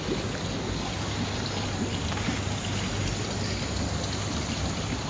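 Pond water running steadily, with a low steady hum underneath.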